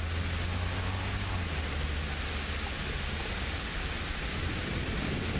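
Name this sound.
wind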